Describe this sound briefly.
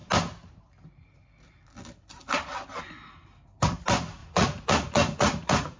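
Lemongrass stalks being pounded to bruise them and release their aroma.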